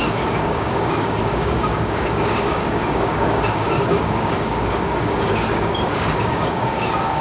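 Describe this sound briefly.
Kawasaki C151 electric multiple-unit train running at speed, heard from inside the passenger car: a steady rumble of wheels on the rails with a steady tone humming above it.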